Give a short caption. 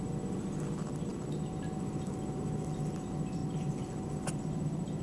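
Ragdoll kittens scuffling and tumbling on a blanket in a pen: scattered light clicks and taps.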